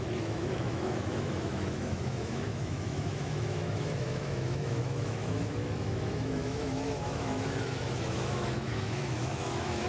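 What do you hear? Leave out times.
A pack of dirt-track race cars running laps under power, several engines overlapping in a loud, continuous drone whose pitch rises and falls as the cars go through the turns and down the straights.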